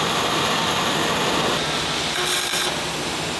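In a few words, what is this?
MIG welder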